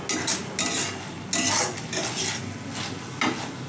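A spatula stirring and scraping flat beans in a thick spice paste around a metal kadai, in repeated short scrapes, with a light sizzle of frying underneath.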